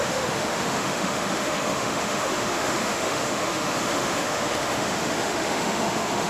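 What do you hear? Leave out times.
Lehigh River rushing over shallow riffles and small rapids: a steady, even rush of moving water.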